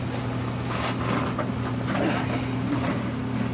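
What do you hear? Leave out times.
Steady low hum, with scattered knocks and scrapes as a sump pump and its plastic basin are handled and set down into gravel.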